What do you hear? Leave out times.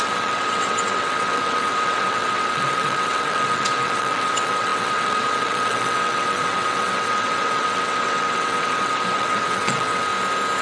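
Benchtop milling machine running steadily with a constant high whine from its spindle drive while a chamfer tool cuts a small chamfer on drilled holes, with a few faint ticks along the way.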